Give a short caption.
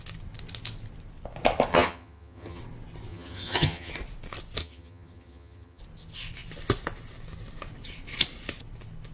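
Paper and plastic packaging handled by hand: irregular rustling and crinkling, with a few louder crackles spread through.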